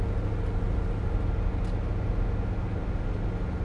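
Steady low rumble of a moving bus heard from inside the passenger cabin: engine and road noise.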